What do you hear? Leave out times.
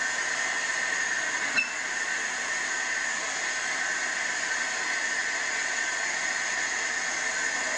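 Water running steadily from a bathroom tap into a sink, an even hiss.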